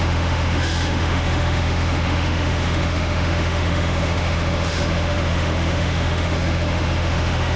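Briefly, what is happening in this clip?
Diesel engine of a UTB 445 tractor running steadily at an even engine speed, heard from inside the cab as the tractor drives along the field.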